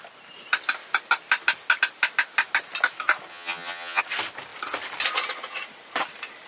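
A quick, even run of sharp taps, about six a second for nearly three seconds, followed by a few slower, irregular taps.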